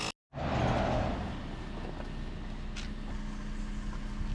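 Motor vehicle noise, a car running close by, broken by a sudden dropout about a third of a second in.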